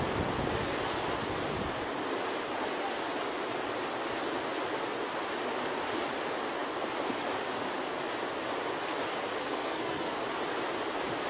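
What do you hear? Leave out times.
Steady rushing of whitewater pouring through a river hole.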